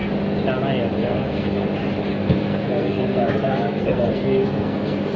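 Voices of people talking, indistinct, over a constant busy background noise and a steady low hum.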